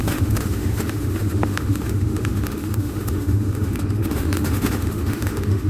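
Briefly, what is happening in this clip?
Steady low rumble of a bicycle ride, wind buffeting the microphone and tyres rolling on an asphalt path, with scattered small clicks and rattles.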